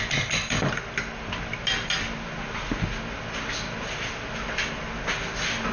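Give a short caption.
Fork beating raw egg in a ceramic bowl.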